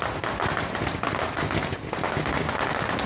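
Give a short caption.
Fireworks crackling: a dense, continuous stream of small sharp cracks and pops, with a few louder cracks among them.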